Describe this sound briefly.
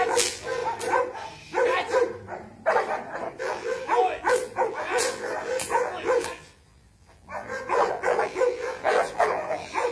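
Dogs barking in rapid, repeated volleys, a leashed guard dog being worked up against an agitator in protection training.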